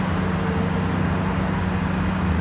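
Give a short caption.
Bombardier Flexity Outlook streetcar running past on its track amid road traffic, over a steady low hum.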